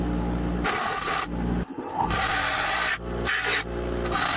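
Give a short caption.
Bench grinder running with a steady motor hum.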